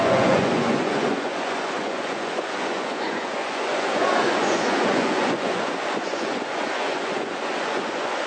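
Steady rushing noise on a station platform beside a standing electric commuter train with its doors open, with wind on the microphone.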